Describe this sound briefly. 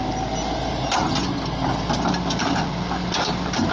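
Doosan DX140W wheeled excavator's diesel engine running under load, its pitch stepping up and down as the hydraulics work. Frequent sharp clanks and scrapes come from the bucket dragging soil to level the ground.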